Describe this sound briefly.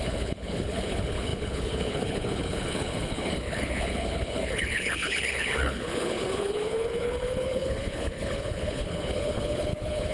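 Electric go-kart motor whining under way.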